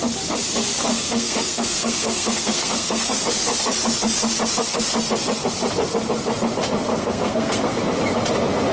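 Small steam locomotive hissing steam and chuffing, its exhaust beats coming rapid and even and growing more distinct toward the end.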